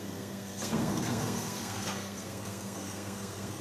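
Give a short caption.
Steady low hum of commercial kitchen equipment (refrigeration units and extractor hood), with a few brief knocks and rustles.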